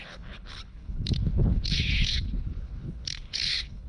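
Birds giving a series of short, harsh squawking calls, about five of them spread across a few seconds.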